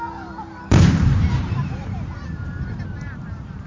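A large aerial firework shell bursting high overhead: one sudden loud boom about a second in, its rumble rolling on and fading over the next seconds.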